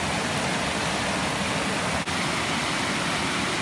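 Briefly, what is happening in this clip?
Steady rush of flowing floodwater, a dense even water noise.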